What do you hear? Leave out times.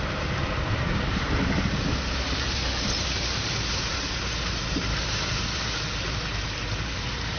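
Car driving along, heard from inside with the window open.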